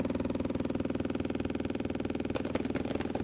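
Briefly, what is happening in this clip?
Homemade subwoofer driven by a 20 Hz bass test tone, heard as a loud, steady, buzzing rattle.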